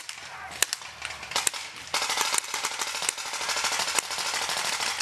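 Paintball markers firing: a few separate sharp pops at first, then dense rapid fire from about two seconds in.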